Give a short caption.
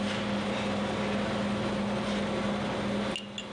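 Steady mechanical hum and hiss, like a kitchen fan running.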